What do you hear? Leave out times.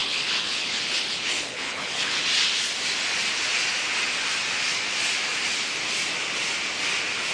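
A steady hiss that starts suddenly and carries on with small swells in loudness.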